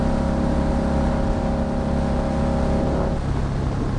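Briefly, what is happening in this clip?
2008 Harley-Davidson Night Rod Special's V-twin engine running under way.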